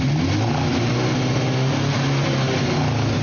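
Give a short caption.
Yamaha motorcycle's four-cylinder engine running, its pitch rising and falling as the throttle is worked. It runs poorly, which the owner puts down to dirty carburettors.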